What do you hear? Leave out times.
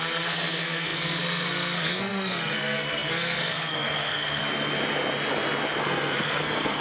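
Quadcopter's electric motors and balanced APC 11x4.7 propellers whirring steadily in flight, heard from on board, the pitch drifting slightly with throttle.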